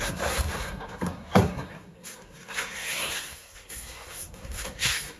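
Wooden door being opened: two thumps about one and a half seconds in, then rubbing and rustling.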